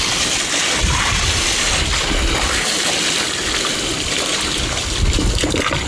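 Water pouring and splashing steadily, as mud is washed off riverbank steps. A few knocks near the end.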